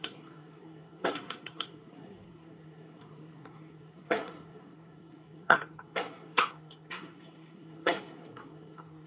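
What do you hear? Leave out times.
Metal fork clinking and tapping against a glass tumbler while dipping biscuits in melted white chocolate.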